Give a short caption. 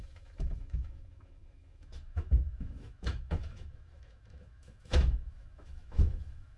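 Knocks, thumps and scraping as a stainless steel drop-in sink is lowered into a countertop cutout and shifted into place.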